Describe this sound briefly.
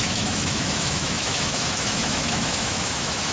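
Heavy thunderstorm rain pouring steadily.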